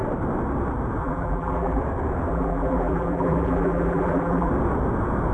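V-2 rocket motor firing on its launch stand: a steady, dense noise with a deep rumble, slowly growing louder, muffled as on an old film soundtrack.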